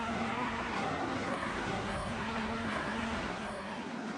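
Street noise with the steady hum of an idling vehicle engine; the low rumble drops away near the end.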